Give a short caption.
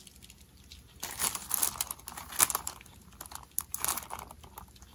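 A plastic zip-lock bag crinkling as it is handled.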